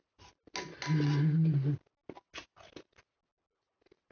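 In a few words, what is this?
ice chewing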